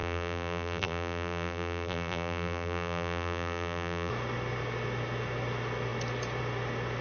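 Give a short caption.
Steady low hum of room background, with a few faint, widely spaced clicks from computer keyboard keys and a mouse button as a word is typed and a menu is opened.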